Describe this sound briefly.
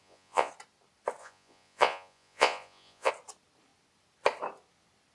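Chef's knife slicing bell pepper into strips on a cutting board.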